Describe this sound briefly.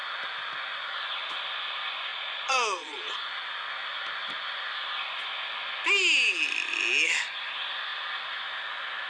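Ghostly voice sounds from the spirit-board game playing through a phone's speaker.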